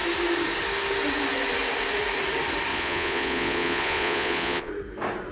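Handheld electric paddle mixer running steadily with a high whine, stirring wall putty in a bucket; it cuts off about four and a half seconds in.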